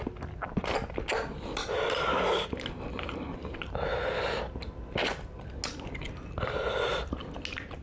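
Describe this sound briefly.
Close-miked eating of snail curry by hand: snails sucked from their shells and chewed.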